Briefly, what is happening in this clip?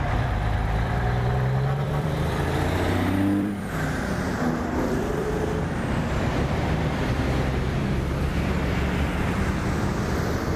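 Heavy diesel trucks driving past one after another, engines pulling away with a note that rises in steps.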